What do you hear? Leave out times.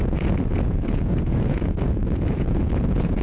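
Wind buffeting the built-in microphone of a camera on a moving motorcycle at road speed: a loud, steady rumble that covers everything else.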